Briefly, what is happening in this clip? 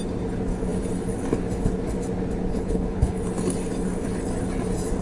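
A finger stirring dry rye and white flour in a ceramic mixing bowl makes a faint, fine rustling and scraping, over a steady low hum.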